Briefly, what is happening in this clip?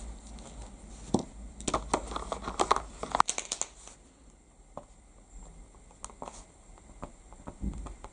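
Small clicks and rustles of card and marker pens being handled on a table.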